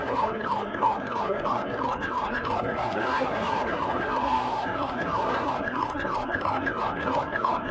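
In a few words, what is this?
siren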